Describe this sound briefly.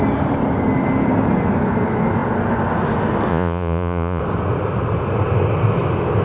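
Jet airliner engines running at taxi power as an aircraft taxis close by.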